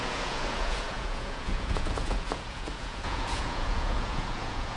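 A rag or paper towel wiping foaming glass cleaner across a car's door window: a rubbing hiss, with a few light ticks about two seconds in and a brief high hiss a little after three seconds.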